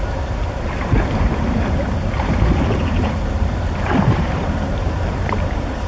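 Splashing of a person swimming across a river, with a few sharper splashes among a steady wash of water.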